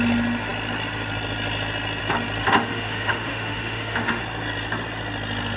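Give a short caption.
Tracked excavator's diesel engine running under hydraulic load as the machine, stuck in sand with a track thrown off, levers itself with its boom and bucket.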